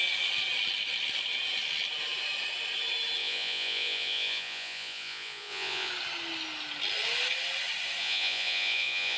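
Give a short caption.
Electric angle grinder cutting into metal, throwing sparks, a steady motor whine under a high scraping screech.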